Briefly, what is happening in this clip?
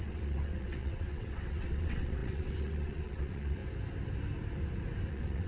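City bus driving: a steady low rumble of engine and road noise.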